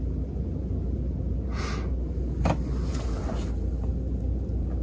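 Steady low hum of the Boeing 777 flight deck with the APU not yet running, broken by a short rustle about two seconds in and a sharp click shortly after as a hand handles the overhead panel.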